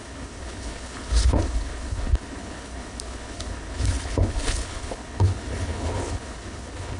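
Knife cutting down through a soft cream-layered tiramisu cake: faint soft squishes as the blade sinks in, with about four light knocks as it meets the cake board. Quiet overall.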